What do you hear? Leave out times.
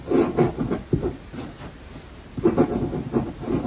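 A pen writing by hand on paper: the tip scratching through quick clusters of short strokes, with brief pauses between characters.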